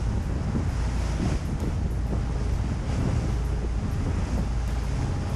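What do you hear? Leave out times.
Wind buffeting the microphone over the steady drone of a tour boat's engine and the rush of water against the hull.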